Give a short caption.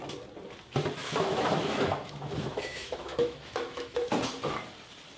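Irregular clinking and clattering of household junk and bottles being picked up off a wood floor and tossed, with rustling in between.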